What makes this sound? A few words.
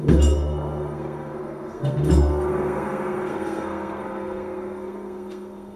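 gong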